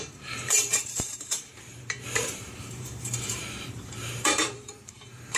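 Chrome exhaust pipe parts, a cutout pipe and a motorcycle muffler, being handled and knocked together: a handful of sharp metallic clinks and knocks at irregular intervals.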